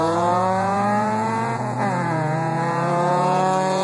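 Honda Civic EG coupe engine under hard acceleration, heard from inside the cabin: the revs climb steadily, drop with an upshift about two seconds in, then climb again.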